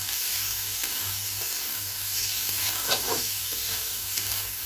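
Chicken pieces and chopped cabbage and capsicum sizzling in hot oil in a kadhai while a spatula stirs and scrapes them around the pan.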